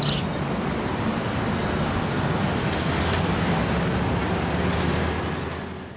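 Street ambience of road traffic: a steady wash of noise with a low rumble, fading out near the end. A bird chirps once at the very start.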